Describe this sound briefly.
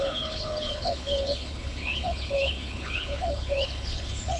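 Wild birds singing and chirping in a spring chorus: many short chirps and whistled phrases.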